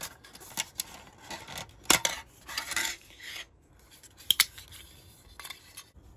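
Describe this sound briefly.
Thin plastic mixing tray and small plastic spoon of a Nerunerunerune candy kit being handled: rubbing and scraping with a series of sharp plastic clicks.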